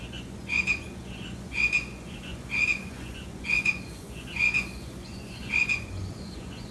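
Animal calls from a cat-entertainment DVD playing on a TV: short high calls of two or three quick notes, repeating about once a second, faint.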